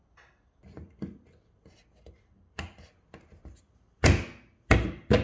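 Knocks and taps of a plastic recessed ceiling spotlight fitting being handled and pushed up into its hole in the ceiling, where its spring clips hold it. Light scattered taps, then three loud knocks in quick succession about two-thirds of the way in.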